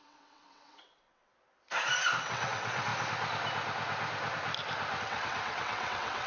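2024 Kawasaki Vulcan S's 649 cc parallel-twin engine starting about one and a half seconds in, catching at once with a brief rise in revs and settling into a steady idle. Before it, a faint steady hum stops about half a second in.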